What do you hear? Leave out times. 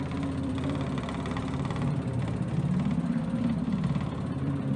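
Intonarumori noise intoners playing together with Wandrè electric basses: a loud, dense buzzing rasp with low tones that slide up and down and shift pitch.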